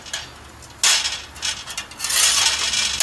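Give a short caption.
Freshly plasma-cut steel pieces clinking and clanking against each other and the workbench as they are handled and picked up.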